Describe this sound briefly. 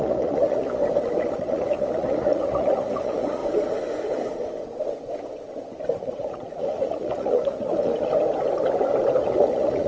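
Muffled underwater noise picked up through a camera's waterproof housing.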